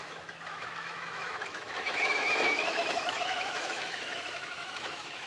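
Slash short-course RC truck driving around a dirt track. Its motor and gears whine, rising and falling in pitch with speed, loudest about two seconds in as the truck passes closest.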